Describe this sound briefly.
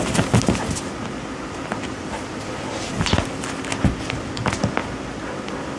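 A cat wrestling a stuffed teddy bear on a fabric couch: irregular soft thumps and scuffles of paws and toy against the cushions.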